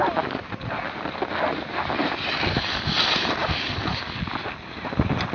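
Uneven crunching and scraping on packed snow: footsteps and the runners of a child's kicksled as it is towed along on a rope.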